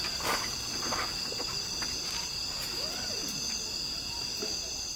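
Crickets chirping in a steady, continuous chorus of high tones.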